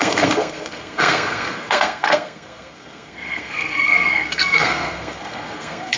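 Sliced bitter melon tipped from a plate into a steel pot of boiling broth, with sharp clinks of the plate and then a metal ladle against the pot, twice loudly about one and a half seconds in and a few lighter knocks later.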